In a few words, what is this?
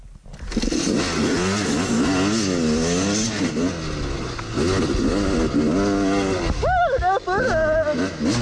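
dirt bike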